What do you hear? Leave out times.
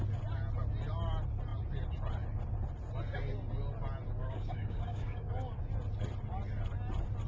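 Steady cabin noise of an airliner in flight.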